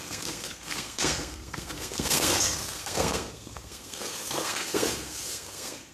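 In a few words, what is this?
plastic packaging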